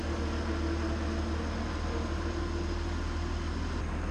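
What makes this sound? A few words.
tractor engine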